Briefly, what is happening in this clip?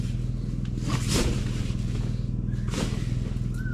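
Steady low hum of a running engine or motor.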